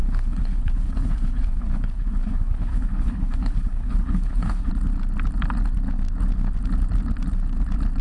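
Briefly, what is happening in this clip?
Wind buffeting the microphone of an action camera mounted on a road bike at riding speed, mixed with tyre and road noise: a loud, steady low rumble.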